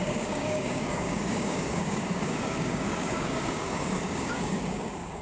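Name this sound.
train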